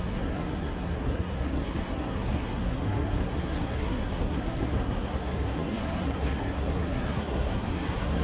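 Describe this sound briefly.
Waves from a passing ship's wake washing and splashing against the granite riprap, with wind rumbling on the microphone.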